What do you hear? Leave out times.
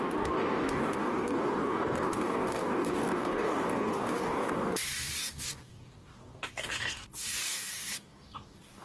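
Charcoal forge fire burning hard, a steady rushing hiss, as a cleaver blade is heated in the coals for hardening.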